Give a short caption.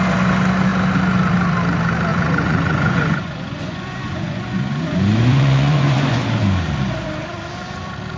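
Off-road 4x4's engine running at a steady pitch.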